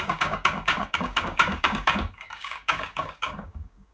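Wire whisk beating an egg and milk mixture in a plastic mixing bowl: quick, regular strokes, about five or six a second, stopping about three and a half seconds in, followed by one short knock.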